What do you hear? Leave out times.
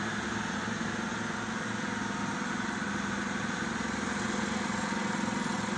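Heavy diesel engines of an excavator and a tipper truck running steadily.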